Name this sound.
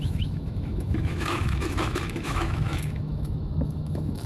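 pigeon wings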